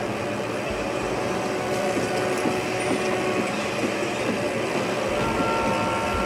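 Steady rumbling noise of a train running on rails, with faint steady tones drifting in near the middle and toward the end.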